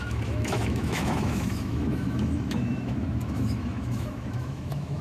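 Diesel engine of an automated side-loader garbage truck running steadily at low revs close by, with a few clanks and rattles in the first second or two.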